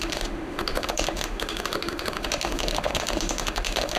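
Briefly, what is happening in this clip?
Continuous fast typing on an HHKB Professional 2 keyboard with 45g Topre electrocapacitive switches (lubed sliders) and PBT keycaps: a dense stream of keystrokes with a few brief pauses.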